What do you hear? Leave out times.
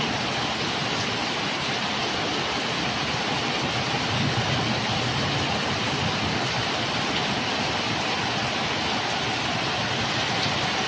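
Heavy thunderstorm rain pouring steadily, with water streaming off a roof edge.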